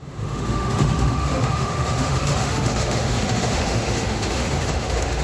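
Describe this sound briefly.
Garden-scale model diesel locomotive running along the track.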